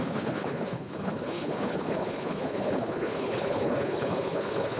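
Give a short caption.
Harz narrow-gauge steam train behind 2-10-2 tank locomotive 99 236 running steadily along the line, a continuous rumble of the train with wheels clicking over the rail joints.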